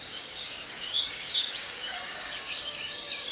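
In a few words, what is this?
chirping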